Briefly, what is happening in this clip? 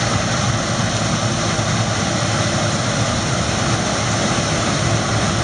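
Several Claas Lexion combine harvesters cutting wheat, a steady loud drone of engines and threshing.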